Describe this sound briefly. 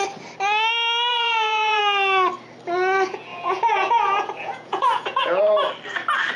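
A young child's long drawn-out wailing cries.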